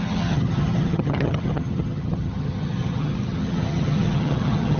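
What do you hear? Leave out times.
Engine and road noise heard from inside a moving car: a steady low hum.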